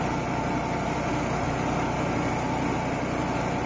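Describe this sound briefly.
Small engine-driven dry-leaf shredder running steadily at constant speed while chopping dry leaves fed into its hopper, with two or three brief sharp ticks.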